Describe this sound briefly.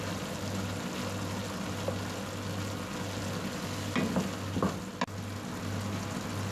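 Minced beef, onion and garlic sizzling steadily as they fry in a non-stick pan.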